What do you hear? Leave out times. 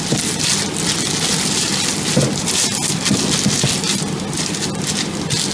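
Disposable plastic glove crinkling and squelching softly as a hand rubs a wet spice marinade over raw chicken breasts, with scattered small clicks and crackles.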